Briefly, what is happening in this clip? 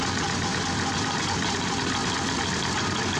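Diesel engines of crawler excavators and bulldozers running steadily under work.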